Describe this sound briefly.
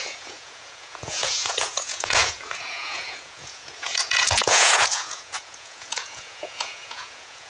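Rustling and crinkling of dolls and plush toys being handled and moved about.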